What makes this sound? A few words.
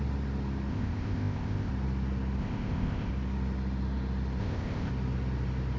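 aircraft engine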